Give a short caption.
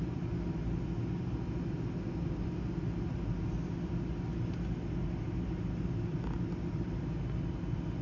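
Boeing 737 cabin noise: engines and rushing air making a steady, even drone, with a faint constant tone above it.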